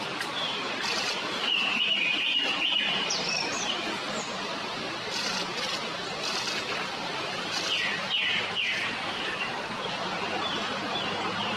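Japanese thrush singing: two short phrases of quick whistled notes, one about one and a half seconds in ending on a higher note, the other about seven and a half seconds in with falling notes.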